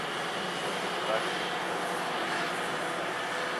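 Volvo EC700B LC crawler excavator's diesel engine running steadily under load, heard from a distance, as its boom and bucket swing over to load a dump truck.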